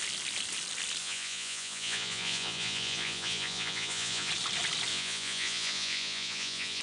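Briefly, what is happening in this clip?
Rain falling steadily, a dense crackling hiss.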